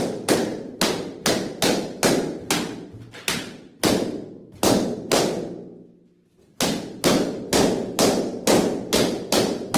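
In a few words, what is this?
balloon pop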